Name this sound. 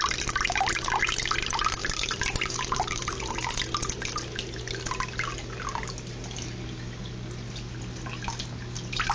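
aquarium waterfall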